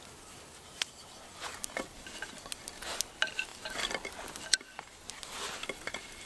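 Wooden parts of a handmade frame saw clicking and knocking together as they are taken from a cloth roll and handled, with cloth rustling between the sharp clicks.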